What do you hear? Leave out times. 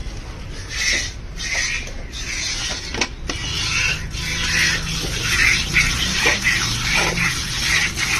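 Cow being milked by hand: rhythmic squirts of milk hissing into a steel bucket with froth already in it.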